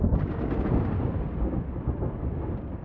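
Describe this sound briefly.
Rolling thunder rumbling deep and slowly dying away.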